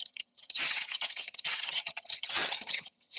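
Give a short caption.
A 2010-11 Panini Zenith hockey card pack being torn open.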